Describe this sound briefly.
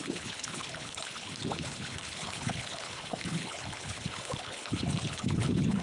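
Hot spring water trickling and running over rock, with irregular gusts of wind on the microphone.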